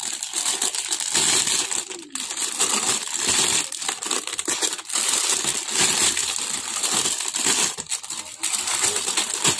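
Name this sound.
plastic bag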